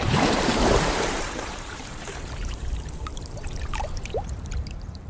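Running water, pouring and trickling, with a few short bubbling blips in the second half; it fades out gradually to nothing near the end.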